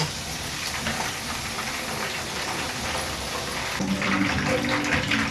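Hot cooking oil sizzling steadily in a frying pan as the last potato chips are lifted out with a slotted spoon. A faint low hum comes in about four seconds in.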